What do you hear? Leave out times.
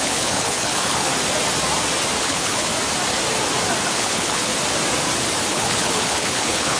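Steady rush of water falling and splashing into a pond, an even hiss with no breaks.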